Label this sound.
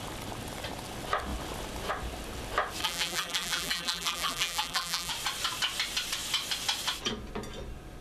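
chopsticks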